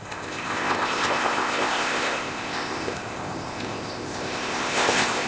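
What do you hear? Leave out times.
Sea ambience.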